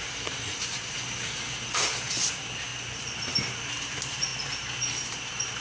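A paper envelope being opened and a card drawn out by hand: faint paper rustling and small clicks, with one short, louder rip of paper about one and a half seconds in.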